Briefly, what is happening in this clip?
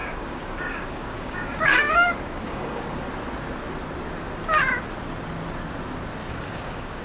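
Maine Coon cat chattering at birds: short chirping calls.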